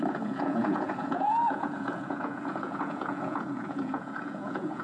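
Audience clapping and murmuring on a muffled old concert recording, with one short rising-and-falling whistle about one and a half seconds in.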